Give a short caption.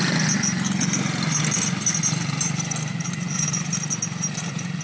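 Small children's ATV engine running steadily as the quad drives away, slowly growing fainter.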